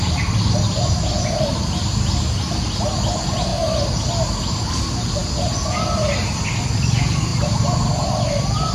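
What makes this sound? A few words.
bird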